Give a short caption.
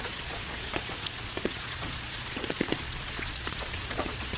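Steady rain.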